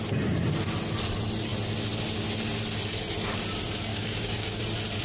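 Raw Kaima rice frying in ghee and oil in a large, heavy steel pot, with a steady sizzle as salt is sprinkled over it. A dull thump comes about two-thirds of half a second in.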